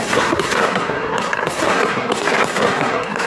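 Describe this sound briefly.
Jorge Fireworks Formula 1 170-shot compound barrage cake firing rapid, near-continuous volleys of shots and bursts.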